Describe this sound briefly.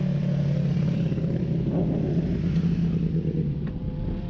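Motorcycle engine running under way.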